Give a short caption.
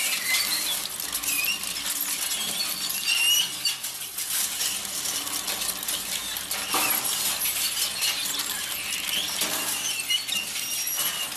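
Crusher or shredder machine breaking up brittle material: a continuous jumble of crunching, cracking and snapping with short high squeaks.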